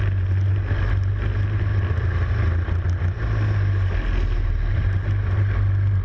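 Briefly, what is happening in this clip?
Racing kart's engine heard from an onboard camera, running hard through a lap, its pitch rising and falling as the driver accelerates and lifts.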